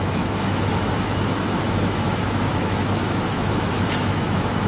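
Steady background hum and hiss of the room, with a sharp click near the end as the cue tip strikes the cue ball on a snooker table.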